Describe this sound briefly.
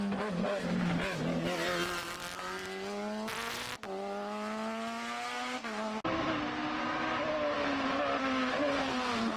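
Racing engines of single-seater hill-climb cars revving hard as they pass, the pitch climbing and dropping again and again through gear changes. Several passes follow one another, with abrupt changes where the footage cuts.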